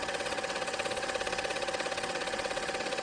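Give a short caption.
Home-movie film projector running: a steady mechanical whirr with a constant tone, unchanging.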